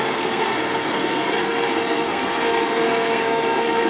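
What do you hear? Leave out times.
Electric mixer grinder (mixie) running, grinding onion, garlic, ginger, cumin, coriander and soaked dried chillies into a curry paste. After a couple of clicks.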